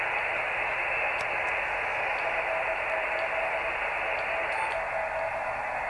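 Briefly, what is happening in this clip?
Receiver hiss from the FO-29 amateur satellite's 435.8 MHz downlink.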